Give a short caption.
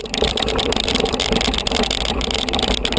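Mountain bike ridden down a rough dirt trail: steady tyre noise on dirt and stones, with many small rattles and knocks from the bike over the bumps.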